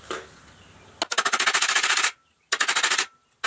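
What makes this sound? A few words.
hammer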